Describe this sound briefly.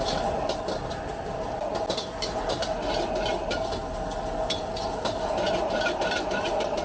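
High-output gas wok burner running with a steady rushing roar, while a metal ladle repeatedly scrapes and clanks against the wok as fried rice and cabbage are tossed.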